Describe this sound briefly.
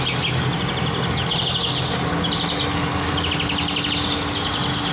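Several small songbirds chirping and singing in short, repeated bursts, over a steady low hum.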